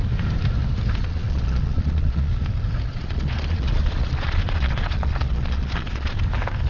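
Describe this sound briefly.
Wind noise on the microphone of a moving bicycle, with bicycle tyres crackling and crunching over packed snow and ice.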